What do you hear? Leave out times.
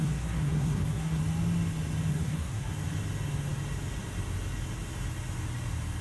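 Mercedes-Benz heavy truck's diesel engine running under way, heard from inside the cab.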